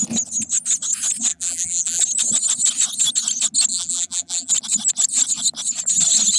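Eurasian blue tit nestlings begging for food, a dense rapid chatter of high-pitched calls that starts abruptly and keeps on as the parent feeds them. A steady low hum runs underneath.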